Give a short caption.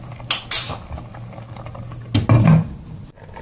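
Metal spoon skimming foam from boiling split peas in a stainless steel pot.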